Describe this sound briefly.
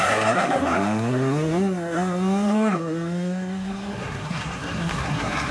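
Rally cars driven hard on a tarmac stage, one after another, among them a Volkswagen Polo GTI R5 and a Peugeot 206. The engines rev high, the pitch climbing through each gear and dropping at every shift and lift.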